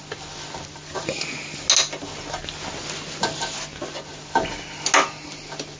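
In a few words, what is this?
metal clip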